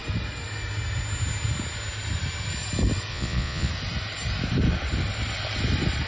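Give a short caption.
The twin 70 mm electric ducted fans of an RC F-35B model give a steady high whine whose pitch wavers with throttle. It grows louder as the model comes in low and slows to a hover for a vertical landing. Short low gusts of wind buffet the microphone throughout.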